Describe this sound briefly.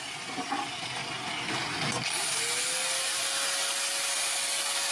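Angle grinder with a flap disc grinding a steel knife blade, its motor running at a steady pitch.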